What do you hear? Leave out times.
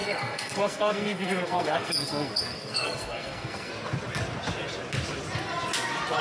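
Basketball bouncing on a hardwood gym floor, sharp thuds with a hall echo, mixed with voices and a few short high squeaks of sneakers on the court.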